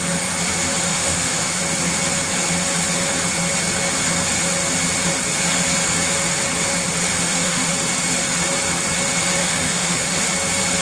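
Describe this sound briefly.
Airbus A400M's Europrop TP400-D6 turboprop engines running steadily on the ground, their eight-bladed propellers turning. It makes a loud, even roar with a steady high whine over it.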